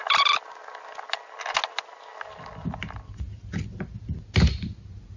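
A utility knife blade scraping and clicking against the plastic body of a 1984 Johnson 25 HP outboard's fuel pump as it is pried apart at the seam. It gives a string of sharp clicks and scrapes, with a dull knock about two-thirds in and another sharp knock at the very end as the pump halves come apart and are handled.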